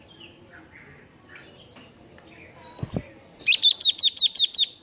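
Bar-winged prinia (ciblek) calling: a few soft, scattered chirps, then about three and a half seconds in a fast run of about nine loud, sharp, falling notes lasting about a second. A single low thump comes just before the run.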